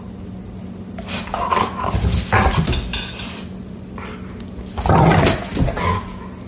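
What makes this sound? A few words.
dog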